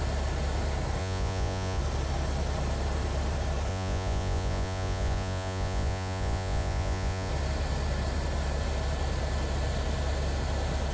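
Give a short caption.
Tour helicopter in flight: a loud, steady, deep drone of engine and rotor that holds unchanged throughout.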